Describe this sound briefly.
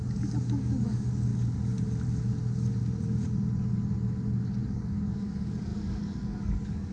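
A van engine idling, a steady low hum with a few fixed pitches that changes little.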